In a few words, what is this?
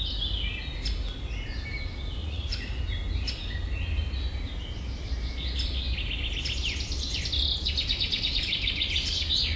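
bird nestlings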